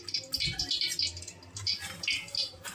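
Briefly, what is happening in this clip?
Hot oil crackling and spitting in a wok as pindang fish are fried.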